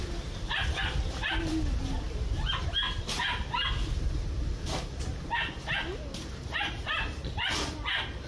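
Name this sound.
dog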